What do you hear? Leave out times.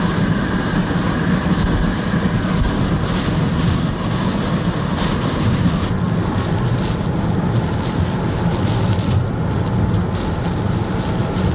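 Hurricane-force wind blowing loudly and without a break, a dense rushing noise with a heavy low rumble.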